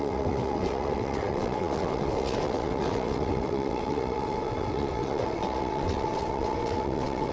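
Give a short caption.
London Underground 1972 Stock train running, its motor whine rising slowly in pitch as the train gathers speed, with running noise from the wheels.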